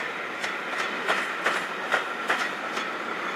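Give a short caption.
Passenger coach wheels rolling over the track joints as the train pulls out.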